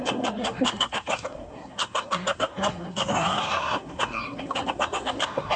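Chickens clucking, many short sharp calls in quick succession, with a few lower drawn-out calls among them.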